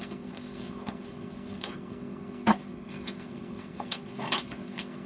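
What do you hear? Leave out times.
A paintbrush tapping and clinking against a ceramic watercolour palette while mixing paint: a handful of short, sharp ticks.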